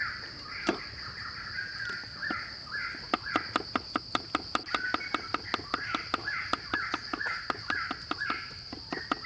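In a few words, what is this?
cleaver chopping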